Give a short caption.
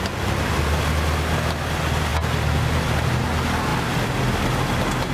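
Steady heavy rain on a flooded street, with traffic engines running as vehicles, among them a jeepney, drive through the standing water.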